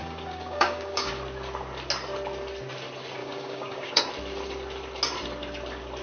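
Slotted metal spatula stirring koftas through watery gravy in a metal kadhai, knocking against the pan in sharp clacks about once a second, about seven in all.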